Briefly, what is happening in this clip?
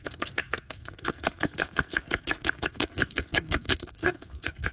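Kitchen knife slicing red onions on a wooden cutting board.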